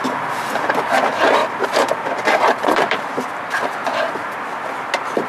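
Hands working at a spin-on oil filter and the parts around it under a car: scattered small clicks and knocks, with a sharper knock about three seconds in.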